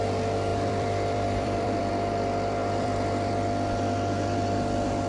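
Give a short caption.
Little Wonder Optimax walk-behind leaf blower running steadily, its small gas engine and fan giving a constant, unchanging drone as it blows pine needles.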